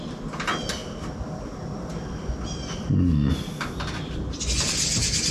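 Hand file rasping steadily on the steel edge of a bicycle fender patch piece, starting about four and a half seconds in. Before it come faint clicks of handling the metal, a few high chirps, and a short hum of a man's voice about halfway.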